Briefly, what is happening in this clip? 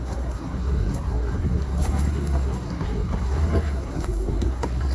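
Off-road 4x4 crawling slowly over a rocky trail, heard from inside the cab.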